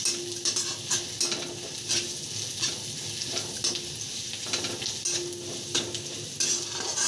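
Sliced onions and spices sizzling in hot oil in a kadai, stirred with a metal spatula that scrapes and clicks against the pan about once or twice a second.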